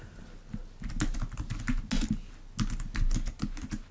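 Typing on a computer keyboard: quiet for about a second, then a quick run of irregular key clicks as a command is typed.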